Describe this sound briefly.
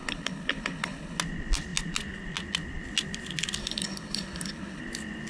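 Hard-boiled egg being cracked and peeled by hand.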